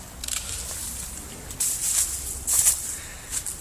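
Footsteps crunching and rustling through dry leaves and undergrowth, with a few louder crunches about two and three seconds in over a low steady rumble.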